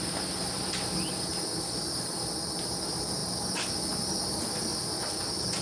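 Steady, high-pitched insect chorus, with a faint low hum beneath and a couple of faint clicks.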